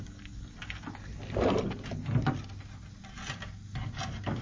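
New chrome gas cap clicking and knocking against the filler neck as it is fitted by hand, a handful of short clicks with the loudest about one and a half seconds in.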